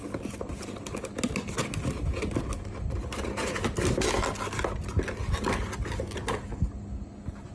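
Packaging and paper handled by hand: a quick run of clicks, taps and rustles, loudest about four seconds in, stopping shortly before the end.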